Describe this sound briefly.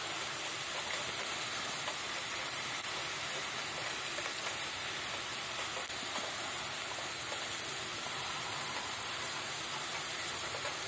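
Rain falling steadily during a thunderstorm, with scattered sharp ticks of drops hitting a hard surface.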